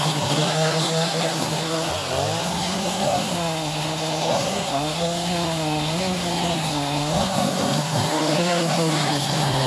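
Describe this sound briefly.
Two Stihl two-stroke chainsaws, a 45 cc MS 251 and a 64 cc MS 390, cutting through hardwood logs at once. They idle briefly.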